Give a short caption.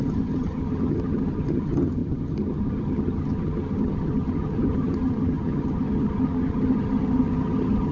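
Wind rush and road rumble on the microphone of a camera riding with a racing bicycle in a fast-moving pack: a loud, steady low rumble with a faint steady whine above it.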